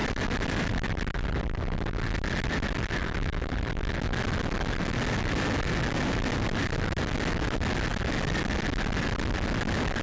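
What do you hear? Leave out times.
Steady, loud road and wind noise of a car driving at highway speed, picked up by a dashcam. A faint high tone runs through it.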